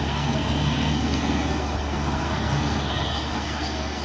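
Steady low drone of a distant vehicle engine, with no sharp events.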